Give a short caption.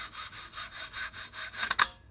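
Fast back-and-forth strokes of a hand file rasping the plastic case of a small relay voltage-controller module to trim off a tab.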